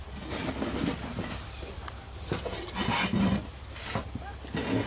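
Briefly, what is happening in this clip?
Shovels scraping into loose soil and dropping it into a grave.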